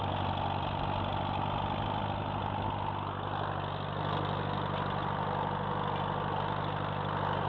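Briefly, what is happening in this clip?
Farmall Super MTA tractor's four-cylinder engine running steadily under load, pulling a chisel plow.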